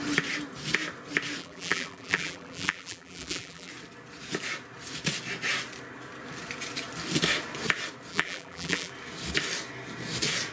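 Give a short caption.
Kitchen knife shredding white cabbage on a wooden cutting board: a long run of irregular crisp cuts and taps of the blade on the board.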